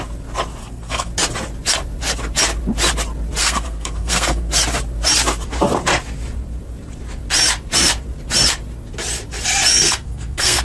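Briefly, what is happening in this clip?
Pine boards knocked and shifted on a wooden workbench, with many sharp knocks.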